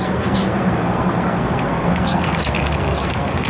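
Small birds chirping in short, scattered calls over the steady low hum of a small electric fan.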